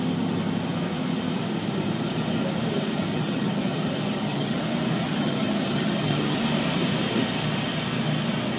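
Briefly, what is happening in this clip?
Wright Eclipse Urban Volvo bus heard from inside the cabin while driving: the diesel engine runs steadily under a loud, hissing rush from the engine cooling fan.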